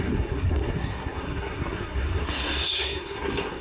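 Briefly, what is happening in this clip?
Autocar ACX natural-gas garbage truck with an Amrep automated side-loader working at the curb.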